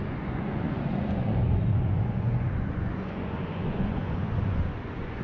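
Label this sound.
road traffic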